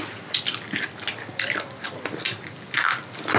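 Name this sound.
chewing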